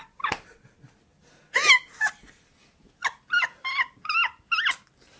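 A woman's high-pitched, squeaky laughter in short repeated bursts, stifled behind her hand, with a quiet gap in the middle before a further run of giggles.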